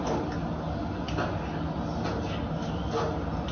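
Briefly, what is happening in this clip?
Steady low background hum with several short clicks and hisses as a glass perfume bottle is handled, sprayed and set down on a bathroom counter.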